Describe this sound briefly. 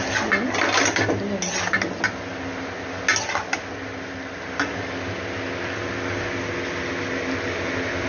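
Metal spatula scraping and clattering against a metal kadai as shrimp are stirred while frying.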